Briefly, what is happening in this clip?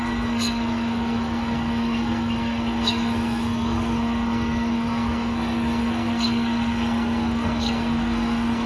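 Rear-loader garbage truck running with a steady, high-pitched hum from its engine and packer hydraulics, held at one pitch.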